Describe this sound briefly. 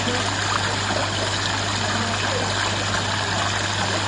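Water running steadily down a small stepped stone waterfall into a garden koi pond, a constant splashing trickle with a steady low hum underneath.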